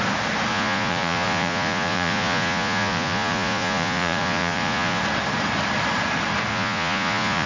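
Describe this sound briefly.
Fendt IDEAL 9T combine's 564-hp engine and threshing machinery running steadily under load while harvesting corn, with the unloading auger running, a loud even din with a few faint steady whines.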